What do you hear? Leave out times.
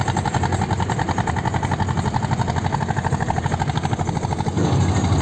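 Diesel tractor engine working under load: a Swaraj 855 FE's three-cylinder engine dragging earth with a rear levelling blade, with a steady, even firing beat.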